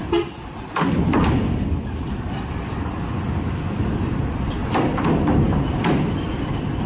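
Mitsubishi Fuso Super Great truck's diesel engine running as it creeps onto a ferry's steel loading ramp, with loud clanks and thumps from the ramp plates, a pair about half a second in and several more around four and a half to five and a half seconds in.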